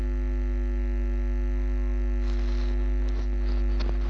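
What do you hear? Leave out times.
Steady electrical mains hum, with faint rustling and light clicks of yarn being worked by hand.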